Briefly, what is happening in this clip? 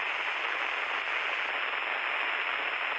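Steady static hiss on the intercom audio feed of a Cessna 152, with no voices on the line; it holds an even level throughout.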